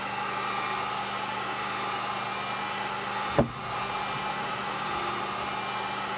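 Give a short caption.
Electric heat gun running steadily, its fan blowing hot air with a constant low hum.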